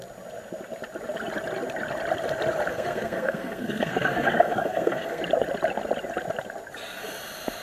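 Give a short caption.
A scuba diver breathing through a regulator underwater.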